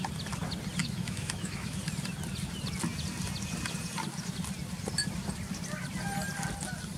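Goat grazing close up, tearing and chewing grass: a run of short crisp clicks and rips over a steady low background noise. A brief animal call comes in near the end.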